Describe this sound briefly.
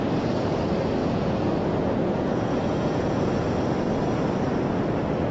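Steady wash of sea surf breaking on a sandy beach, an even, unbroken rush.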